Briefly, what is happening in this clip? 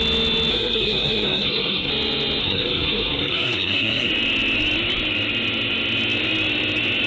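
Quadcopter drone's electric motors and propellers whining steadily.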